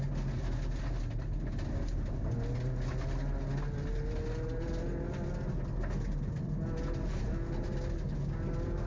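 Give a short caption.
Mitsubishi Mirage rally car's MIVEC four-cylinder engine at full stage speed, heard inside the cabin, its pitch climbing and dropping again and again through acceleration and gear changes. A constant hiss and rattle of tyres and stones on loose gravel underneath.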